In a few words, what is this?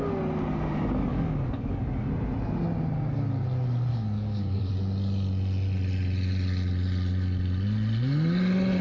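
car exhaust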